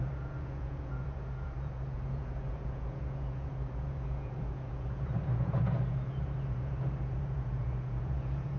Glorieta, NM, so called USA - GLORIETA morning